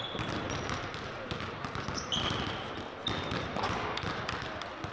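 Several basketballs bouncing on a hardwood gym floor in quick, overlapping dribbles, with a few short sneaker squeaks.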